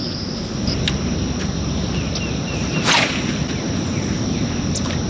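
Steady high-pitched drone of insects, with a few faint clicks and one short swish about two and a half seconds in.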